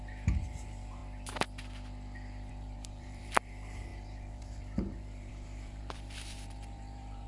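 A few short knocks and clicks of small plastic items being handled and set down on a tabletop, over a steady low electrical hum.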